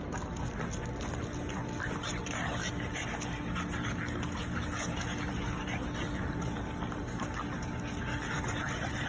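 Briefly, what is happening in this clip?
French bulldog puppies play-wrestling and making dog noises.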